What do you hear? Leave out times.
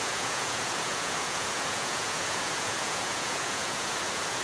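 Heavy rain falling steadily, an even hiss with no break.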